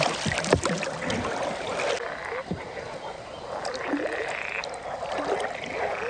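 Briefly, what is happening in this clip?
A chorus of frogs croaking continuously from the reed beds.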